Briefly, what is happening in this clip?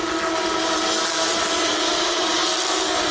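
Porsche 911 GT3 Cup race cars with flat-six engines running at high revs in a pack, one continuous engine note with slight, slow changes in pitch.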